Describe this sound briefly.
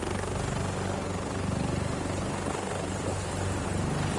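AgustaWestland AW189 search-and-rescue helicopter running on the ground with its rotor turning: a loud, steady low drone from the rotor and a thin, steady high whine from the turbines.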